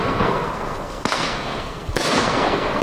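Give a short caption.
A 20-shot Funke Gold-Blue Variations firework cake firing in sequence.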